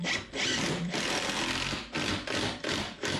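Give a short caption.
Cordless drill driving screws into the stair timber, run in trigger bursts.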